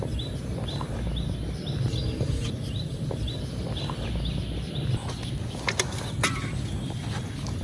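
Outdoor rural background: a short high chirp repeating about twice a second over a steady low rumble, with two sharp clicks about six seconds in.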